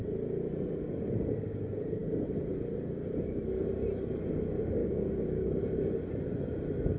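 Motorcycle engine running steadily while riding slowly, under a steady low rumble.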